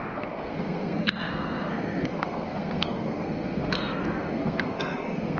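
Rushing creek water as a steady wash, with irregular sharp taps of rain striking close to the microphone, a few ringing briefly.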